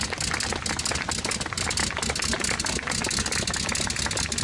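Blackburn Monoplane's rotary engine running on the ground with its propeller turning: a fast, uneven crackle of exhaust pops over a low rumble.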